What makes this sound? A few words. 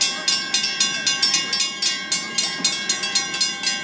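crossing bell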